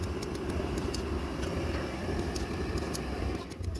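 Steel ladle stirring and scraping masala pasta in a large metal kadai, with short sharp clicks of metal on metal, over a steady low rumble.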